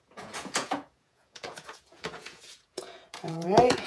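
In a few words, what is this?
paper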